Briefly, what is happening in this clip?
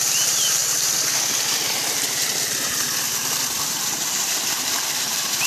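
Water gushing steadily out of a borewell casing at ground level and splashing over the grass. The bore is overflowing from risen groundwater.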